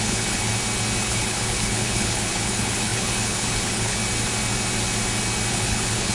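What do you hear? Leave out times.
Steady hum and hiss with several fixed tones, unchanging, like machine or electrical noise picked up on a computer microphone.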